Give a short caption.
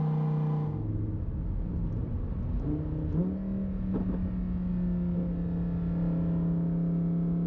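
2018 Lamborghini Huracan Performante's 5.2-litre V10 heard at the exhaust while driving.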